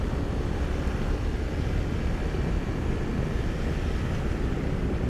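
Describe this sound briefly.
BMW R1200RS motorcycle cruising at steady road speed: a constant drone of engine and wind rushing over the microphone, heaviest in the low end, without change in pace.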